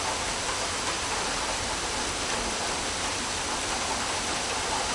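Steady rain during a summer thunderstorm: an even rushing hiss with a low rumble underneath.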